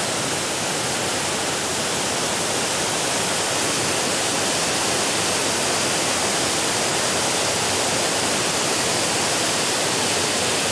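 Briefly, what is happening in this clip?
Waterfall: water pouring over rock ledges into a churning pool, a steady rushing sound with no change.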